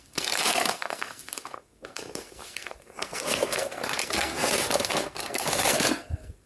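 Baking paper crinkling and rustling under a pizza as it is handled and pushed into place on an oven rack, in irregular crackly bursts that start about half a second in and stop shortly before the end.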